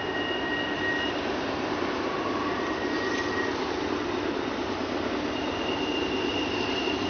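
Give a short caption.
Union Pacific diesel freight locomotive approaching with its train, a steady rumble with thin wheel squeals coming and going on the curve.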